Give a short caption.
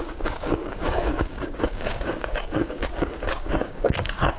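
Close, continuous crunching of shaved ice as it is scooped up with a spoon, bitten and chewed.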